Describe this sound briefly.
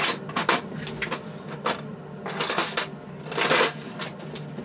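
Hands working the plastic case and mainboard of an opened Amstrad PC2286, trying to release the board from its clips. Scattered plastic clicks and knocks.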